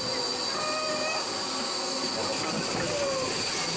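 Goods wagon rolling slowly on its rails behind a steam locomotive, with a steady hiss of steam. A brief wheel squeal comes about a second in, and there is a shorter squeak near the end.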